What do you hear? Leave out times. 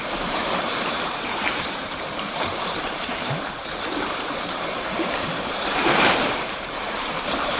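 Small lake waves washing and lapping on the shore.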